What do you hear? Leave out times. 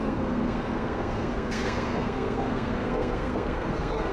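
Steady ambient rumble and hubbub of a large indoor shopping mall.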